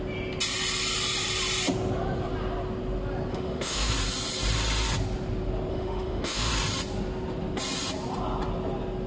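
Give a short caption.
Compressed-air hissing from an automatic mattress-protector sewing machine.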